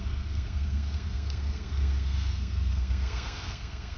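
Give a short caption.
A steady low rumble.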